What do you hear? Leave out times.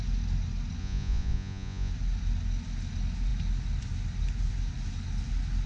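A farm diesel engine idling steadily with a low rumble.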